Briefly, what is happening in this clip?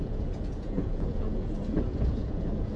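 Narrow-gauge train running along the track: a steady rumble of wheels on rails, with a few faint clicks from the rail joints.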